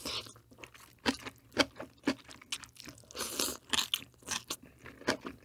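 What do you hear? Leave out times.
Close-miked crunchy chewing: a person biting into and chewing crisp food in a rapid run of sharp crunches.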